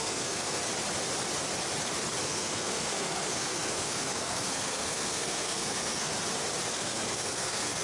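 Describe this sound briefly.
Wide waterfall and rapids pouring over rock: a loud, steady rush of water.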